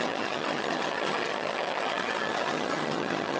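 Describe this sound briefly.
A freight train's cars passing close by: a steady rush and clatter of steel wheels on the rails. A horn blast dies away in the first moment.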